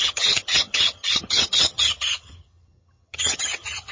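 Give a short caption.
Javan kingfishers calling.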